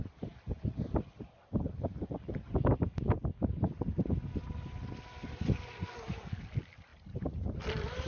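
Radio-controlled model speedboat's motor whining steadily as it runs across the water, with irregular gusts of wind buffeting the microphone, heaviest in the middle.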